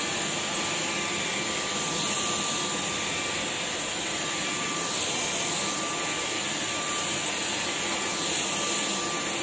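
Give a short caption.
Tineco cordless stick vacuum running steadily as its floor head is pushed across a tile floor: an even rush of air with a thin high-pitched motor whine.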